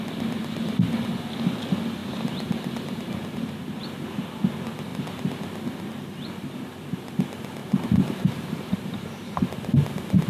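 Steam-hauled passenger train heard from afar: a faint low rumble that fades as it draws away, with scattered low knocks, a small cluster of them near the end.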